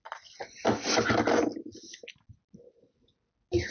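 A click, then scratchy paper rustling about a second in as a correction tape dispenser is worked on a planner page. Near the end comes a short clatter and rustle as the dispenser is put down and the sheet moved.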